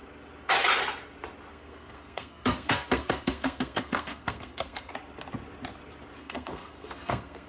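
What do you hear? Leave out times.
Irwin Quick-Grip one-handed bar clamps being released from a wooden press mold: a string of sharp clicks and clacks as the release triggers snap, the bars slide free and the clamps are set down on the bench.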